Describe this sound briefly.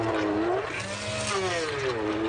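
Commercial immersion blender running in a bucket of halved raw tomatoes, puréeing them. The motor's whine dips and climbs back again and again as the blade is worked down through the tomatoes.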